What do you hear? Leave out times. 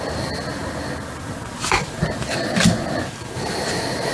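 A foil trading-card pack wrapper being torn open: a few light crinkles.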